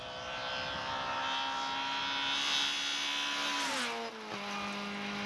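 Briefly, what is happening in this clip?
Kit-Car and S1600 class rally car engines at full throttle on stage runs, pitch climbing and dropping back at each gear change.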